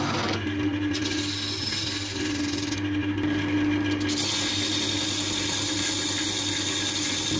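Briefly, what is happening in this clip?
Wood lathe running steadily with a low motor hum while a turning tool cuts into the spinning wooden blank, a continuous scraping hiss of shavings.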